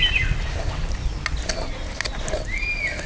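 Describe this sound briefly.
A bird calling in short arched chirps, a few times, over a low outdoor rumble.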